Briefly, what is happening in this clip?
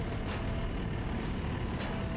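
JCB 270T compact track loader's diesel engine running steadily and loudly under work, with faint thin tones over the engine noise.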